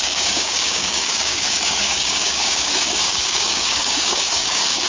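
Steady rush of water from a small waterfall spilling into a stream.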